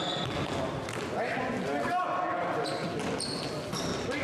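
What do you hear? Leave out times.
Live basketball play on a gym court: the ball bouncing on the hardwood, sneakers squeaking in short bursts as players cut and stop, and players' voices calling out.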